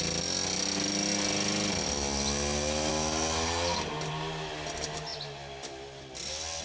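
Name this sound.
moped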